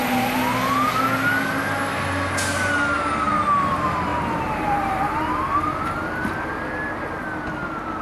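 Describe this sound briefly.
Fire truck siren in wail mode.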